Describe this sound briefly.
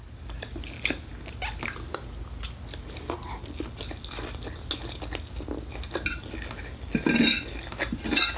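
Close-up chewing and slurping of instant fried noodles eaten with a fork: many small wet mouth clicks and crackles.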